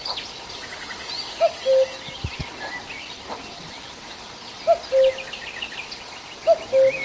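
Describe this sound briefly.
Birds calling: a low two-note call.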